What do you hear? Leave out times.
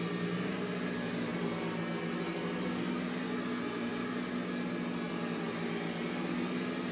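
Montgomery Ward SP8804 upright vacuum cleaner, a rebadged Eureka, running as it is pushed across carpet: a steady motor hum that holds one pitch throughout.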